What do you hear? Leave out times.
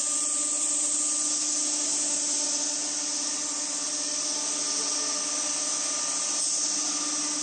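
Richpeace automatic pillowcase template sewing machine running: a steady mechanical hum with several held tones and a high hiss.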